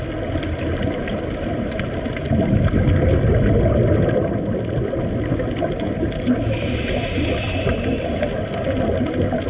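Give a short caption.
A scuba diver breathing through a regulator, heard underwater.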